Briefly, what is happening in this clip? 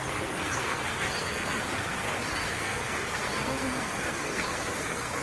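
Steady outdoor background noise with a low hum, and several faint short bird chirps.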